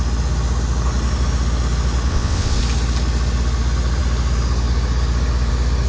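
Engine of a water-well drilling rig running steadily at a constant speed, with a fast, even pulse, as the well casing is being cleaned. A brief hiss comes about two and a half seconds in.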